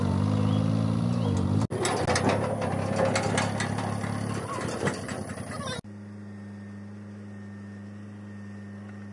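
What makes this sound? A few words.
tractor engine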